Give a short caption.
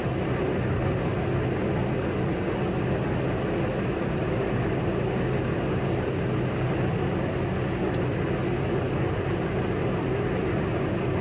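Semi truck diesel engine idling: a steady low drone with no change in pitch or level.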